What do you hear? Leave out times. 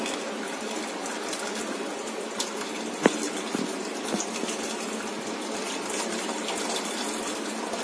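Warm jaggery syrup poured from a steel pan through a plastic tea strainer into a steel pot: a steady trickle and splash of liquid.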